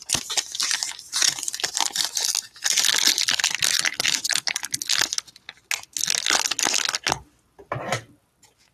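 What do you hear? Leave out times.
Foil trading-card pack wrapper being torn open and crinkled by hand. The crackling comes in two long stretches.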